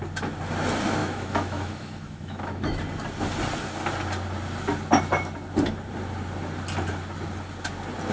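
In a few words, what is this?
boat engine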